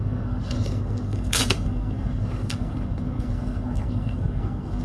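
Someone eating instant noodle soup: chewing and mouth sounds, with sharp clinks of a metal fork and spoon against a ceramic bowl, the loudest about one and a half seconds in. A steady low hum runs underneath.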